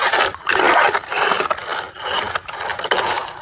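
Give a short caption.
Plastic toy vehicles being handled in shallow muddy water, making a series of short rough scraping and sloshing noises.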